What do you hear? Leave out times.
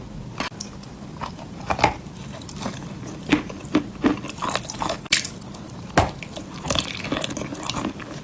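Close-miked crunching and chewing of a gritty, clay- or sand-like mouthful.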